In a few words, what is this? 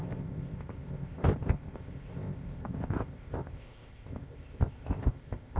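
wind and surf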